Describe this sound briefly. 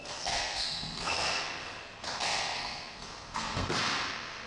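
Squash rally.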